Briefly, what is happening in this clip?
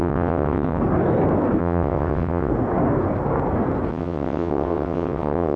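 Jet engines of two Blue Angels F/A-18 Hornets flying toward the listener side by side, heard as a steady, even rumble without high hiss.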